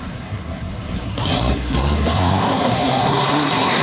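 Turbo-diesel pickup engine revved hard: about a second in, the revs climb steeply with a rising turbo whistle, then hold high and loud.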